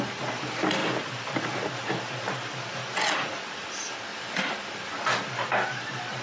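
Steel pipe clamps being set and tightened across a wooden panel: a series of sharp knocks and clacks as the clamp heads and pipes are placed against the boards and the workbench, over a steady low hum.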